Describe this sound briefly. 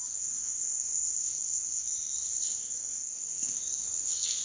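Steady high-pitched chorus of forest insects.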